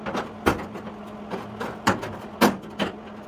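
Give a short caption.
Body hammer striking the sheet-steel rear fender of a 1953 Chevy truck to rough out damage.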